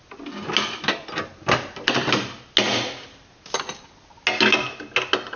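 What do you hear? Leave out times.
Repeated metallic clacks and scrapes as the hinged latch of a steel ammo can is snapped open and shut and a padlock is hooked through the U-bolt poking out of the latch.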